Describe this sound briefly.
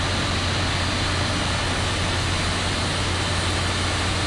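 Building mechanical-room machinery and large ventilation fans running: a loud, steady drone with a strong low hum.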